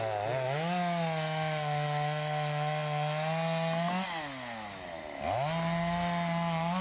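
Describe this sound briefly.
Two-stroke chainsaw running at high revs, its pitch holding steady for stretches and sagging and picking up again several times as the throttle and cutting load change.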